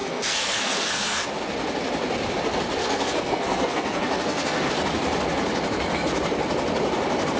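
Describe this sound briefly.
Metre-gauge Harzer Schmalspurbahn steam train running, heard from an open carriage window: steady rolling noise of the wheels on the rails.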